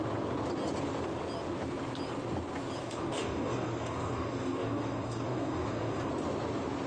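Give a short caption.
Concrete mixer truck's diesel engine running steadily, heard from inside the cab while driving on a wet road.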